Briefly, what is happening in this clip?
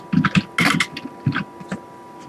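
Typing on a computer keyboard: scattered keystrokes.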